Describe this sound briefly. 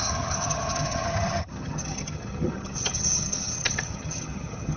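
Siku Control radio-controlled Scania tipper truck driving on a model layout.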